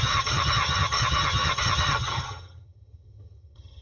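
Mazda RX-8 Renesis 13B two-rotor rotary engine turning over on its starter motor without firing, spark and fuel disabled for a compression test. It makes rapid, even pulses that stop about two and a half seconds in.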